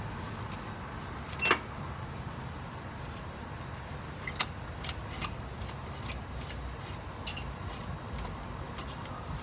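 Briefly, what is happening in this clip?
Gasoline pump nozzle handled at a car's open filler neck during refuelling: scattered sharp metal clicks and clunks over a steady background hum.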